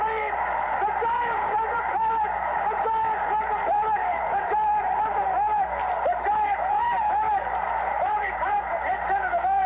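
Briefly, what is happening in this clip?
Old 1951 radio broadcast of a baseball play-by-play: the announcer shouting excitedly and without pause over crowd noise. The recording is thin and tinny.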